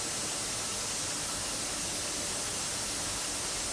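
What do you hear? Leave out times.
Row of atomizing spray nozzles hissing steadily as they mist the loaves on the conveyor before the oven, over the steady running of the production line.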